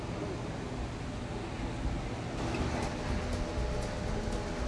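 Steady whir and hum of the barn's ventilation fans over general barn din. About halfway through the background changes and a string of light ticks comes in.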